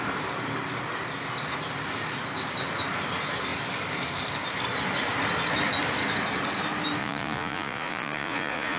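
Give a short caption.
HO scale model passenger train running on its layout: a steady whir and rumble from the locomotive's motor and the wheels rolling over the rails.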